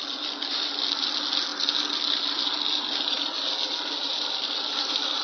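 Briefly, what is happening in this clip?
Tanker truck's rear pump unit running with a steady mechanical rattle, mixed with the hiss of a liquid jet spraying out of the pump cabinet onto wet concrete.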